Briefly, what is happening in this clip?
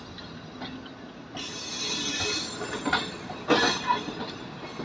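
Kotoden electric train moving slowly through depot track.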